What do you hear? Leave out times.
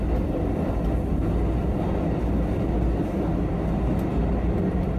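Keikyu 1000 series electric train, with its Toyo Denki IGBT VVVF drive, running and heard from inside the front cab: a steady rumble of wheels on rail.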